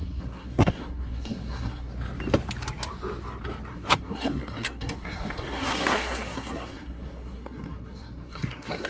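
Hand paddle stroking the water beside an inflatable dinghy: water swishing and splashing, with the loudest swish about six seconds in. A few sharp knocks come in the first four seconds, over a steady low rumble.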